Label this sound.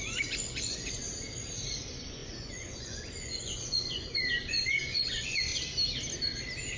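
bird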